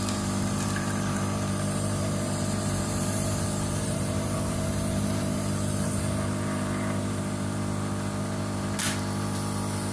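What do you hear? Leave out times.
Cecotec Matic-Ccino 7000 espresso machine brewing an espresso: its pump hums steadily while coffee streams into a glass cup.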